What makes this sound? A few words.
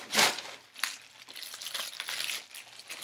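packing paper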